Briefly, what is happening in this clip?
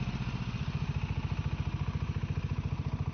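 Power tiller's single-cylinder diesel engine running steadily while its rotor churns a flooded paddy field.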